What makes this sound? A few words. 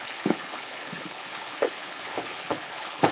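footsteps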